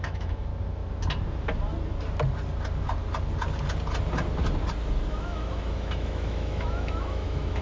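An engine running steadily at idle, a low even hum, with scattered clicks and knocks over it.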